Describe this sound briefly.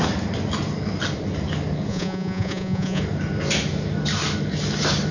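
A person eating rice with the hand from a plastic bowl: scattered short clicks and smacks of chewing and of fingers working the food in the bowl, over a steady low hum.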